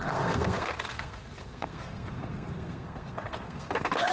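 Skateboard wheels rolling over asphalt, with scattered clicks and clacks from the board, getting louder about four seconds in.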